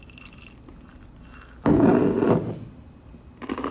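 Small glass jar of nuts: faint rattling and clinking as nuts are tipped out into a hand, a loud clatter about halfway through, then crunching as the dry nuts are chewed, a crunch about every half second.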